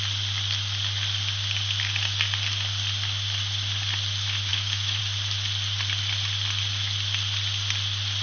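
Ground chilli and shallot spice paste frying in hot oil in a wok: a steady sizzle with faint scattered crackles over a constant low hum. Near the end the sizzle grows louder as a spatula starts stirring the paste.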